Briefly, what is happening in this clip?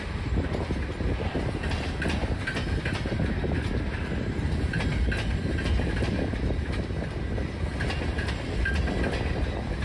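Freight cars of a mixed manifest train (tank cars, covered hoppers, boxcars) rolling steadily past, their wheels clacking over rail joints in a continuous run. A brief faint wheel squeal comes now and then, over a heavy low rumble that gusts of wind on the microphone add to.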